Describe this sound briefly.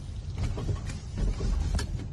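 Road vehicle driving, heard from inside the cabin: a steady low rumble of engine and tyres on wet pavement.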